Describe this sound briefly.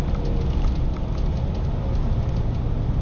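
Cabin of a moving bus: a steady low rumble of engine and road noise heard from inside the coach.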